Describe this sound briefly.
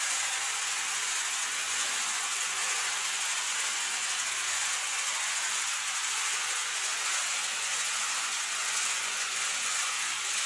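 A Seibu 9000 series model train running on its track: a steady, hissy mechanical running noise of motor and wheels with a fine rattle on the rails.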